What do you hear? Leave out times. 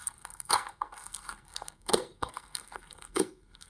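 Sticky slime being peeled, pulled and stretched by hand: runs of wet crackling, squishing and tearing.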